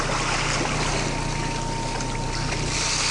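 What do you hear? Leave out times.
Fishing boat's engine running steadily under the rush of wind and choppy sea against the hull.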